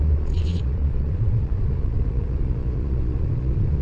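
Steady low rumble with a faint hum underneath, and a brief higher hiss about half a second in.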